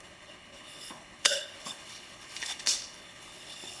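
A few light metallic clicks and taps from a thin aluminium can being handled and shifted on an aluminium channel while fine-line tape is laid around it. The sharpest click, with a brief ring, comes about a second in, and a second strong tap comes about two and a half seconds in.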